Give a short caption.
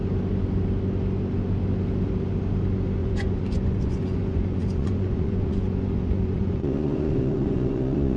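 Steady in-cabin drone of a Toyota Land Cruiser driving at highway speed, engine and tyre noise together.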